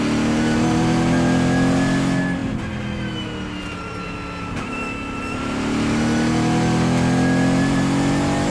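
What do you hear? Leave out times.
Race car engine heard from inside the cockpit, accelerating hard through the gears.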